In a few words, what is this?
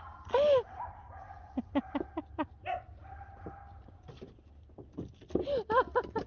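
dog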